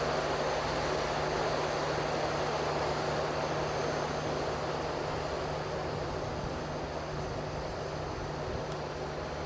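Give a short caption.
Steady drone of a passenger train's onboard machinery.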